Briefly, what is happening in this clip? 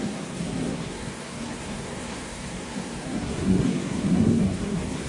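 Heavy rain pouring down steadily, with low rumbles swelling up several times.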